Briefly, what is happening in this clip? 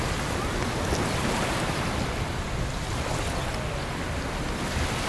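Sea waves washing onto a beach.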